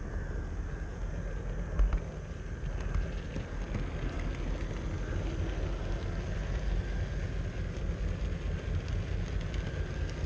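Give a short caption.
Model train running along its track, heard from a camera riding on it: a steady low rolling rumble and rattle of wheels on rail.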